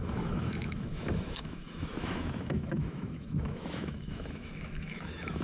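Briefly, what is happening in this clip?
Scattered knocks and clicks of gear being handled aboard a plastic fishing kayak, over a low, steady background noise.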